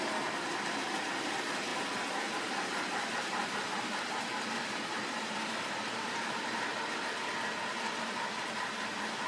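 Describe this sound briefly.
HO-scale model freight train rolling over the layout's track with a steady rumble.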